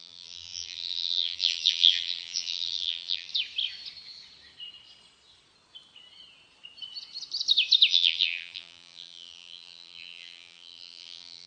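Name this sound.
songbird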